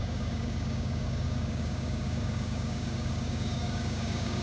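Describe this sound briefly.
Diesel freight locomotive approaching a road crossing, its engines rumbling and its air horn blowing for the crossing.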